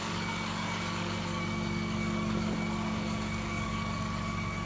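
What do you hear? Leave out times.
2009 International DuraStar 4300's diesel engine idling steadily.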